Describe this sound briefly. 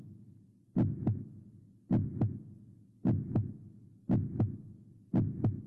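Deep single thuds like a slowed heartbeat, each one dying away slowly.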